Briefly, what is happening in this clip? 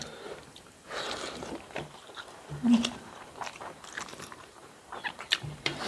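Two people eating rice, curry and fried chicken with their hands from steel plates: biting and chewing, with irregular small clicks and scrapes.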